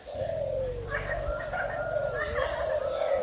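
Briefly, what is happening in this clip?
A chorus of many caged Klantan-type spotted doves (derkuku) cooing at once, their calls overlapping without a break.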